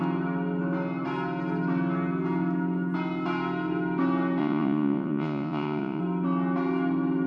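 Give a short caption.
Church bells swinging in the tower, ringing a festive peal (doppio).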